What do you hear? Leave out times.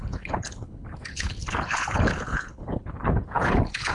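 Sea water sloshing and splashing in irregular surges.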